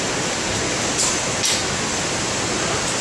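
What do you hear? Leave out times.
Steady noise inside a 5 train subway car: the car's ventilation and running noise.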